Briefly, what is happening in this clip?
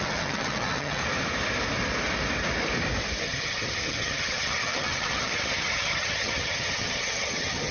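Ocean surf breaking and foamy wash running up a sandy beach.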